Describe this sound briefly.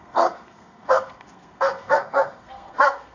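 Czechoslovakian wolfdog barking at a helper in a protection-training blind, the bark-and-hold part of bite work.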